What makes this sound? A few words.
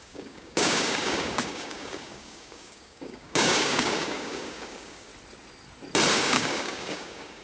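fireworks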